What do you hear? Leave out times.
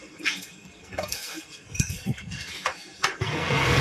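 Small metal motorcycle engine parts clinking and knocking as the gearshift shaft and selector mechanism are fitted into the crankcase.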